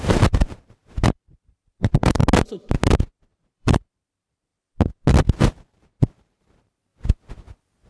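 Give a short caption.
Harsh crackling noise in irregular bursts that cut off abruptly to dead silence between them: a broken-up, distorted microphone signal in which no clear speech comes through.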